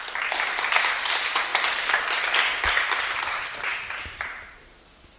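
Audience applauding at the end of a talk, a dense patter of many hands clapping that dies away about four and a half seconds in.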